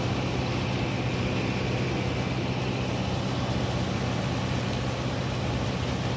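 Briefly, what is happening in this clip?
Tractor engine running steadily under load as it pulls and drives a New Idea two-row corn picker with sheller, the picker's machinery running with it during corn shelling. A constant low drone that does not change.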